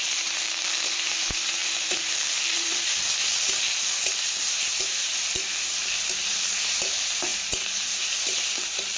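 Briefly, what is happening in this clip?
Onion paste sizzling as it fries in hot oil in a kadai, with a spatula scraping and tapping the pan again and again as it is stirred.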